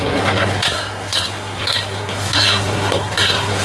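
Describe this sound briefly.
Metal wok ladles and utensils scraping and clanking against steel woks in many quick strikes, with food sizzling, over a steady low hum.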